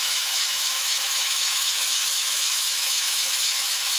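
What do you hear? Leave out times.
Cordless drill spinning a sanding disc against the inside of a turned ash bowl.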